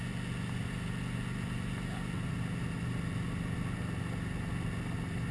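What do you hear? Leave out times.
Light helicopter's engine and rotor heard from inside the cabin.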